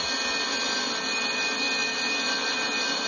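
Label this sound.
tile saw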